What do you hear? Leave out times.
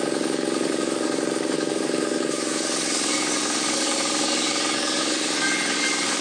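Engine-driven circular sawmill (serkel) running steadily, its blade ripping a waru log.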